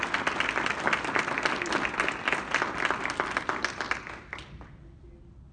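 An audience applauding, with dense clapping close by that dies away a little over four seconds in.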